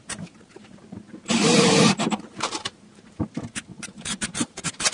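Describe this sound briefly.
Light irregular clicks and rubbing from hands working screws and small plastic printed parts.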